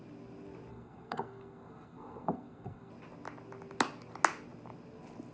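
A fork tapping and scraping against a bowl of macaroni, a few light clicks, then two sharper clicks near the end as the plastic lid of a Parmesan cheese shaker is snapped open.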